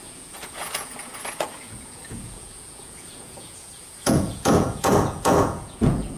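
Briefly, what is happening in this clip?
A hammer driving nails into wooden boards: a couple of blows.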